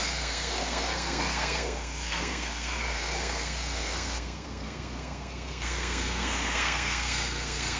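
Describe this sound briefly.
Pressure washer running steadily, its wand blasting water against a car's wheel and front bumper with a constant hiss over the machine's low hum.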